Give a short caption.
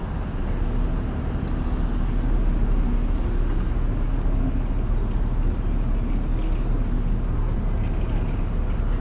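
Street traffic around a station bus rotary, a steady low rumble of buses and cars.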